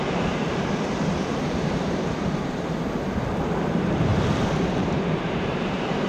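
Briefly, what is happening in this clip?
Ocean surf breaking and washing up over the sand at the water's edge: a steady rush of waves.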